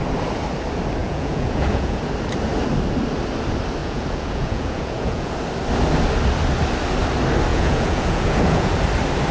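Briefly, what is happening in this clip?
Ocean surf breaking and churning against a rocky shore, a steady loud wash of water, with wind buffeting the microphone.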